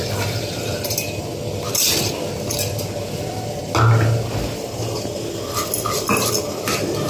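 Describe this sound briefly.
Stainless steel bowl and spoon clinking lightly a few times as soaked pearl millet is handled.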